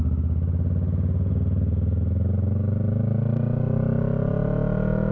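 Kawasaki Ninja 650's parallel-twin engine running under way, holding a steady note for about two seconds, then rising steadily in pitch as the bike accelerates.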